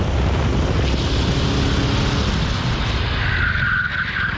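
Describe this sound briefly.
Rental go-kart engine running hard at racing pace, heard from onboard, continuous and loud.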